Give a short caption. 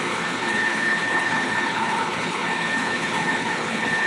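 Drive motors of a CNC vertical plasma and router table whining as the gantry moves.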